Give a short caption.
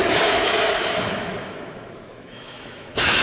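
Two loud bangs that echo through a large hall.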